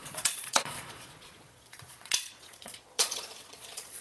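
About five sharp metallic clicks and clacks, spread out with pauses between them, as an over-and-under shotgun's break action is opened and handled between shots.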